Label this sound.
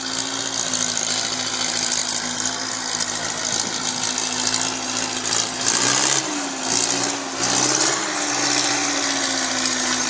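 tractor engine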